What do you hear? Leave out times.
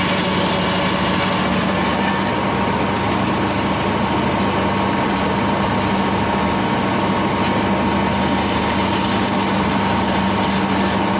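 Detroit Diesel engine running steadily at speed, driving a large circular sawmill blade through a pine log.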